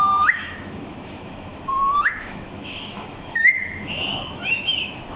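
Alexandrine parakeets whistling. Two held whistle notes each end in a sharp upward flick, a third whistle sits higher, and a few short chirps follow near the end.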